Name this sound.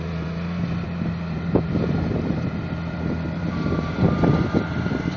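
tractor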